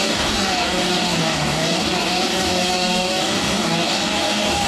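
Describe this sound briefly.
Chainsaw cutting through wood, its pitch wavering up and down as the chain loads and frees, over the steady drone of the telehandler's engine.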